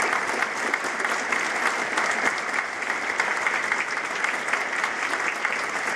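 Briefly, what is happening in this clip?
Audience applause: many hands clapping steadily.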